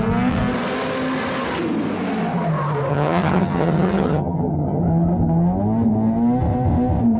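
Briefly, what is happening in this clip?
Two Nissan S13 drift cars drifting in tandem: their engines rev up and down over and over with the throttle, and the tires squeal and skid in several long stretches.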